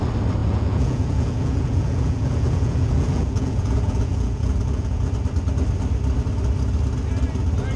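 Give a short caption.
Dirt Super Late Model race car's V8 engine heard from inside the cockpit.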